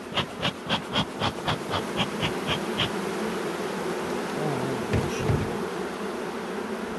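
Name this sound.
bee smoker, honeybees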